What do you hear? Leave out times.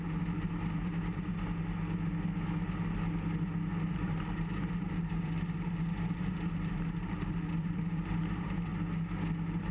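Engine of a small snowplow vehicle running steadily at an even speed, close to the microphone, as it pushes snow with its front blade.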